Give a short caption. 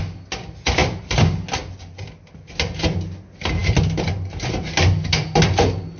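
Irregular metallic clicks and knocks: a stainless-steel baffle filter is handled and pushed against the kitchen chimney hood while someone tries to fit it, and it does not go into place.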